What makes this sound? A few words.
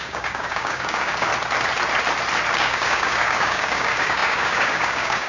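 applause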